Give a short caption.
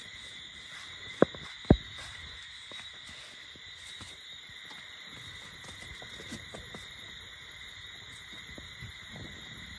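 Steady high-pitched insect chorus, with rustling and light knocks as tent fabric and frame poles are handled.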